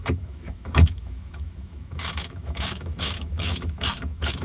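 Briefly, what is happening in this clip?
A 7/16 socket ratchet clicking as its handle is swung back and forth to tighten a nut on a bolt.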